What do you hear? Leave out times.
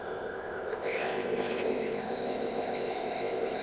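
Heng Long Challenger 2 RC tank in action: its version 6 sound unit plays a steady simulated tank-engine sound through the model's speaker. Mixed in is the whine of the electric turret and drive motors and the steel gearbox, as the turret traverses and the tank drives.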